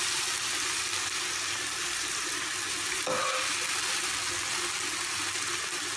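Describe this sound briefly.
Chicken breast pieces sizzling in hot oil in a nonstick frying pan, the sizzle slowly fading.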